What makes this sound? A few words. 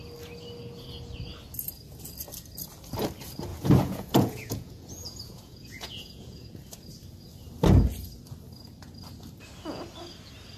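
outdoor ambience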